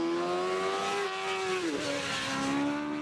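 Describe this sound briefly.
Sport motorcycle engine running hard at high revs at highway speed, with wind rush.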